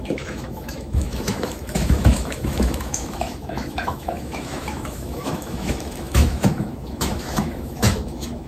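Footsteps of a person in rubber boots thudding on the floor at irregular intervals, a few of them heavier, mixed with scattered light clicks and taps.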